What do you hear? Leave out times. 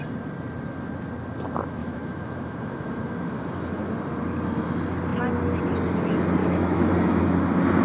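Electric motor and propeller of an RC Edge 540T aerobatic plane droning overhead.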